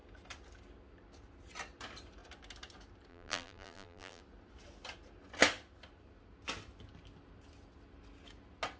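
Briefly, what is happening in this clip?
Plastic covers and panels of a Brother HL-2270DW laser printer being handled and snapped back into place: scattered clicks and knocks, with two spells of rattling plastic and a few sharp snaps.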